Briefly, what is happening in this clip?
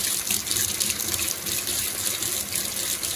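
Thin stream of tap water running steadily into a small plastic strainer held over a sink, splashing over tomato seeds being rinsed.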